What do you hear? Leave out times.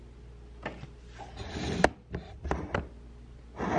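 Cardboard shipping box and plastic-wrapped contents being handled.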